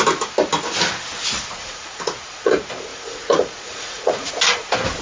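About ten light, irregular knocks and taps of a solar motion-sensor light being held and shifted against the shed's wooden ceiling framing.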